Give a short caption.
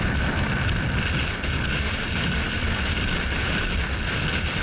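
Steady wind rush over a helmet-mounted camera while riding a motorcycle at road speed, with the engine's low running note underneath. A couple of times the engine note rises briefly as the bike accelerates.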